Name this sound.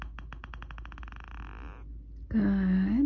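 test sounds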